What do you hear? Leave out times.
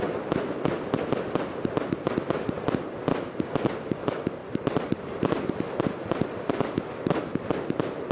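Consumer firework batteries (cakes) firing: a dense, rapid string of bangs and crackles.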